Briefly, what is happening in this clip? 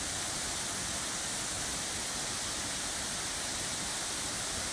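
Waterfall thundering close by: a steady, loud rush of falling and splashing water.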